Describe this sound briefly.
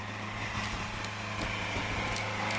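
Land Rover Series III's engine held at high revs as its tyres spin and churn through deep mud, with scattered sharp cracks of twigs and brush breaking under the vehicle.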